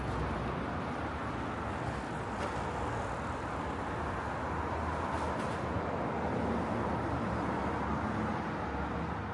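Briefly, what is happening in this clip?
Road traffic on a wide city street: a steady wash of passing cars.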